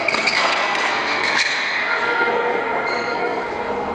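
Badminton rally in an echoing sports hall: rackets strike the shuttlecock with a few sharp hits in the first couple of seconds, over the players' footwork on the court floor.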